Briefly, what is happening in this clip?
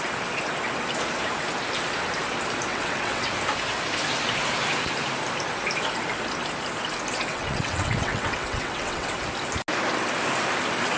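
Heavy rain falling steadily as a dense, even hiss.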